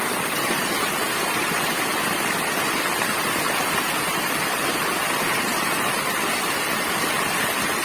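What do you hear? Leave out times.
Small waterfall splashing onto rocks and into shallow water, a steady rush with no change.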